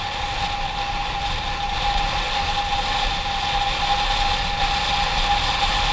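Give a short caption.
Motorcycle running steadily under way, with a constant whine and rumbling road noise.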